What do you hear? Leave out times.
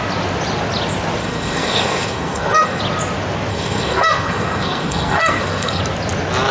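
A goose honking.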